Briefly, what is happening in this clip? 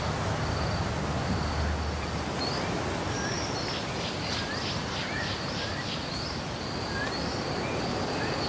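Bush ambience: an insect trilling in a high, steady tone broken into short bursts.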